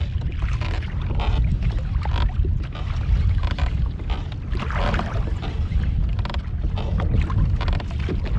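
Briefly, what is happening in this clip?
Wind rumbling on the microphone and water slapping and splashing against a kayak hull while a fish is played on rod and line.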